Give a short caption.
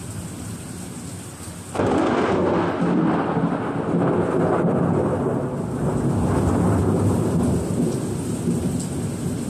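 Heavy rain pouring steadily with thunder.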